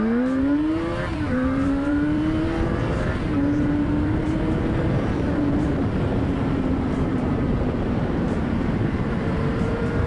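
Yamaha XJ6's 600 cc inline-four motorcycle engine pulling away and accelerating. Its pitch climbs and drops at two upshifts, about one and three seconds in, then holds steady and eases slowly down while riding on, over a steady rush of wind noise.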